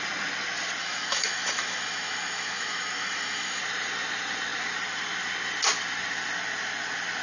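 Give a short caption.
Handling clicks and knocks on a Technics SL-BD1 turntable as a 45 rpm single is set on the spinning platter and the tonearm is moved over the record.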